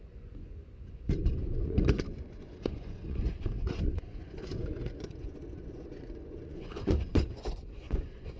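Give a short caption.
Stunt scooter's small hard wheels rolling over rough asphalt and skatepark ramps, a continuous rumble, with several sharp knocks as the wheels hit ramp edges and land.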